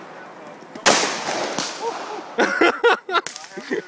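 A single .357 Magnum shot from a two-shot Uberti Derringer Maverick about a second in: one sharp crack with an echoing tail that fades over about a second. Voices follow it.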